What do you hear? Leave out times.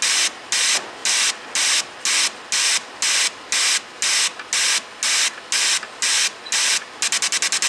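Neljet high-frequency pulsed spray nozzle spraying mist.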